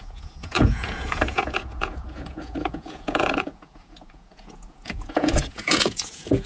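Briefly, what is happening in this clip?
Irregular clicks, taps and scrapes of fingers and a thin screwdriver working a plastic ignition switch into its slot on a Chevy Silverado steering column; the switch keeps going in crooked and jamming before it seats.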